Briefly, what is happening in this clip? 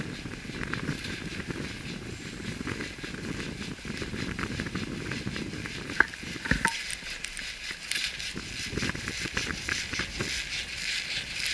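Steady rushing noise of a ride on a ski chairlift.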